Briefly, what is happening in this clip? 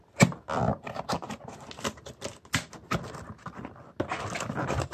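A cardboard shipping box being opened by hand: its taped flaps tearing and scraping, with many sharp clicks.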